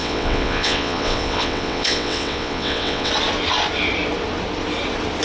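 A spoon stirring a pot of leafy greens, knocking against the side of the pot in a few sharp clicks, the loudest about one and a half seconds in, with scraping and rustling of the leaves in between, over a steady low hum.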